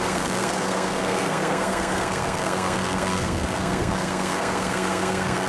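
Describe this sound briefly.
Diamond drill rig's engine running steadily, loud and close, with a constant low hum.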